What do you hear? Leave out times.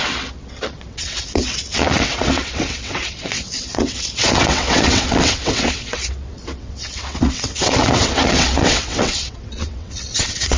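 Hands crushing pressed, dyed baking-soda shapes.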